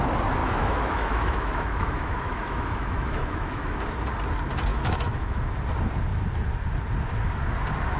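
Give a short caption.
Riding a bicycle through city traffic, heard from a GoPro on the bike: a steady heavy rumble of wind and road noise.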